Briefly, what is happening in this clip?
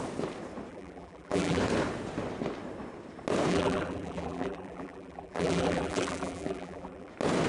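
A 1-inch-bore, 49-shot cake firework firing in sequence.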